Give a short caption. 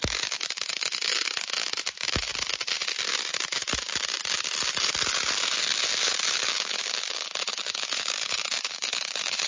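Ground fountain firework spraying sparks: a steady hiss and crackle that goes on throughout, broken by a few dull thumps.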